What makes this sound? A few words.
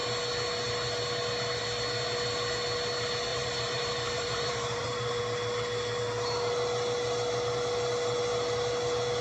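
vacuum cleaner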